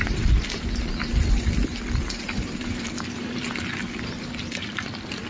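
Light rain falling on a wet street: a soft hiss with many scattered drop ticks and a few low thumps in the first two seconds, over a faint steady hum.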